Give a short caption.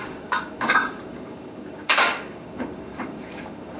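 Glass jars and metal lids being handled on a counter: scattered light clicks and knocks.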